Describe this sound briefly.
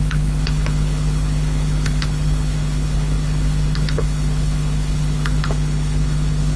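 Small plastic push-buttons on a CB radio's front panel clicking faintly, about a dozen irregular presses, often in quick pairs, as the radio's hidden service menu is stepped through. A steady low mains hum runs underneath.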